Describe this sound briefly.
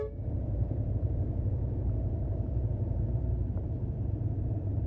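Heavy concrete truck engine running steadily with a low rumble.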